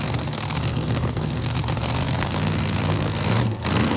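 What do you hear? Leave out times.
Holden HG drag car's race engine idling loudly and steadily at a standstill.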